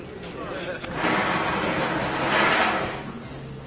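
Indistinct background voices, with a swell of rushing noise that rises about a second in, peaks and fades away after about two seconds.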